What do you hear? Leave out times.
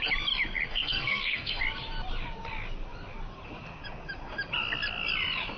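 Several birds singing and calling together.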